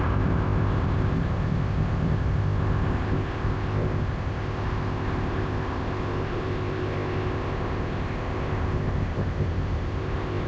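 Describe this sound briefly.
Steady city traffic noise heard from a vehicle riding along the street: a continuous rumble of engines and tyres on the road.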